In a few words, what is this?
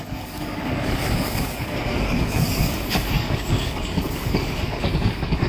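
passenger train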